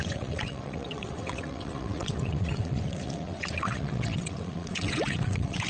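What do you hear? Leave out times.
Footsteps squelching and splashing through wet tidal mud and shallow water, with irregular short wet sucks and splashes over a low steady rumble.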